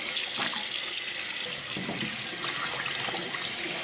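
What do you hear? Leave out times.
Water running from a bathroom faucet into the sink basin while mouth and teeth are rinsed.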